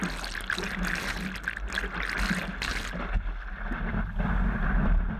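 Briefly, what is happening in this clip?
Water splashing and slapping against the nose of a stand-up paddleboard running downwind through choppy water, with wind buffeting the microphone in a steady low rumble.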